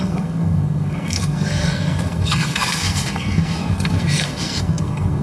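Eating sounds: chewing, with a few short scrapes and clicks of a fork against a takeout bowl, over a steady low hum.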